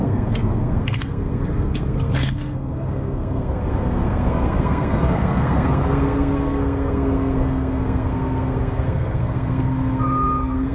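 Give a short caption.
Heavy rotator wrecker's diesel engine running at a steady raised speed, its pitch dipping and recovering a few times.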